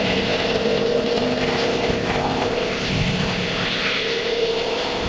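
Medical helicopter flying low overhead: loud, steady rotor and turbine noise with a whine that holds its pitch.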